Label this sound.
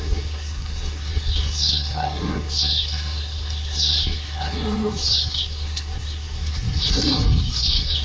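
swing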